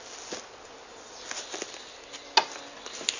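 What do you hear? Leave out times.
An axe shaving branch stubs off a wooden ridge pole: short scraping strokes, with a few sharp knocks of the blade on the wood.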